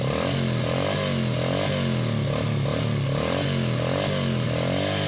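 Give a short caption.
Bajaj CT 125 single-cylinder four-stroke motorcycle engine running through a gutted ("kalkal") muffler with its inner baffling removed.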